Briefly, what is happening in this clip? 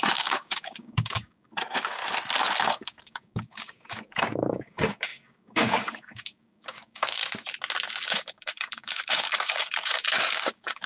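Hands opening a cardboard trading-card box and handling a foil card pack: irregular tearing, crinkling and knocks of cardboard and wrapper, in stops and starts.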